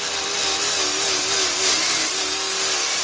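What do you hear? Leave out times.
Handheld electric grinder spinning a Velcro-backed sanding disc against jujube wood. The motor whine wavers up and down in pitch as the disc is worked over the slab's rough live edge.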